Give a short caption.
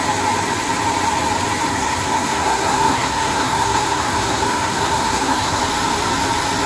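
Proto-Trak L2 CNC lathe running under program, its insert rough-turning the outside diameter of a propeller shaft.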